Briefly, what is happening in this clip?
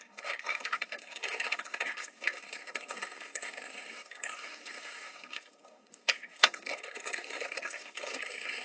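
Small glass bottles handled on a wooden tabletop.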